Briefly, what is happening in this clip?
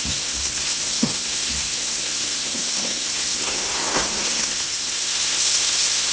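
Fiddleheads and sliced garlic sizzling in melted butter in a nonstick skillet: a steady frying hiss as they sauté over medium heat, left to brown at the edges.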